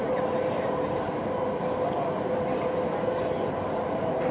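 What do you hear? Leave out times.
BART train running along the line, heard from inside the car: a steady rumble of wheels on rail with a constant whine from the propulsion system.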